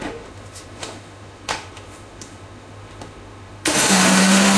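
A few light clicks and knocks as the steel jar is fitted onto an electric mixer grinder. About three and a half seconds in, the mixer grinder switches on and runs loud and steady with a low hum, grinding boiled chana dal into a paste.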